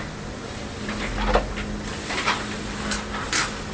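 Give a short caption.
A gel pen writing by hand on a book page: a scatter of short, scratchy strokes.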